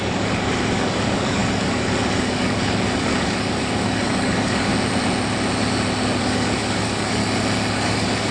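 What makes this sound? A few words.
tractor engine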